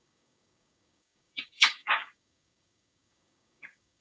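Three short noisy swishes in quick succession about one and a half seconds in, then a faint brief one near the end, against near silence.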